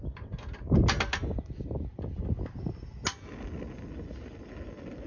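Portable butane cartridge stove being lit: the ignition knob is turned, giving a thump and a quick run of clicks about a second in, then one sharp igniter click a little after three seconds. Wind rumbles on the microphone.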